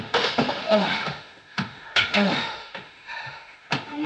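A man's voice making indistinct sounds without clear words, over the steady hiss of an early sound-film soundtrack. A sharp click comes about two seconds in and another near the end.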